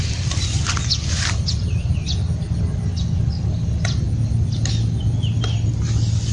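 Outdoor rural ambience: a steady low rumble with scattered short rustles and clicks, and a few brief bird chirps.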